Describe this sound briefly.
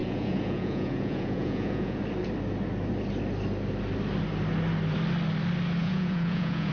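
Loud, continuous rumble of heavy truck engines, a dense steady din with a low hum underneath.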